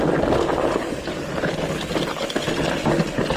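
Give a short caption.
Mountain bike riding over a rocky trail: a steady rolling rumble with frequent knocks and rattles as the tyres hit rocks.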